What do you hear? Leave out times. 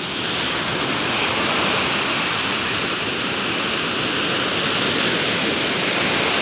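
Large ocean waves breaking on the shore.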